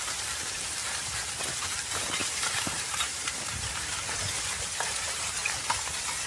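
Active lava flow giving a steady hiss with scattered small crackles, as its crust cools and breaks.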